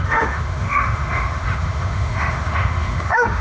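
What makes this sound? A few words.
dog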